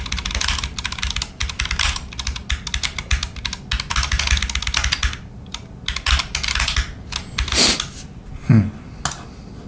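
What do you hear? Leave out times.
Typing on a computer keyboard in quick runs of key clicks with short pauses between them.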